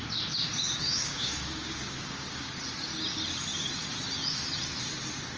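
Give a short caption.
Small birds chirping in quick bursts.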